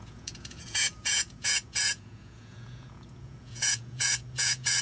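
Aerosol can of carburetor cleaner sprayed through a thin straw tube in short hisses: four quick bursts, a pause of about two seconds, then four more. The spray is flushing sediment out of a diesel fuel/water separator's drain plug hole.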